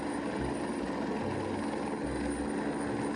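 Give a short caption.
Helicopter in flight, its rotor and turbine running steadily, with a low rotor beat under a thin, steady high whine.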